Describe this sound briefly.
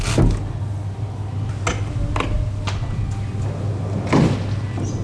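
Gear being packed into a portable fridge and canopy compartments: a series of short knocks and thuds.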